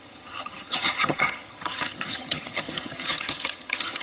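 A page of a hardcover picture book being turned by hand: paper rustling and crinkling with a few sharp clicks, loudest about one and a half seconds in, then lighter rustling.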